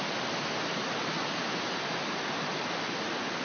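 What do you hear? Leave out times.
Ocean surf breaking on a sandy beach, heard as a steady, even hiss without separate crashes.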